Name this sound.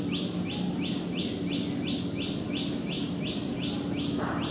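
chirping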